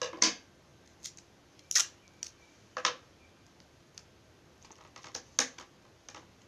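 Sticky tape and paper being handled, with tape pulled and pressed on while a stick is fixed to the back of a paper mask. It gives a dozen or so short, sharp crackles and clicks at irregular intervals.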